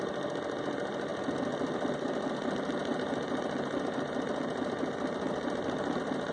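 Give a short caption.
Baby Lock Jubilant sewing machine stitching an automatic one-step buttonhole, running steadily at a fast, even stitch rate.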